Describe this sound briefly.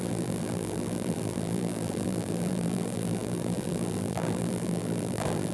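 Steady machinery hum with a low drone and a faint high whine, broken by three sharp knocks of a sheet-metal air-conditioner panel being handled.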